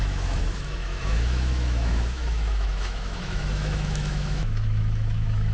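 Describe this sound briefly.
Off-road vehicle engines on big tractor tyres revving hard through deep mud.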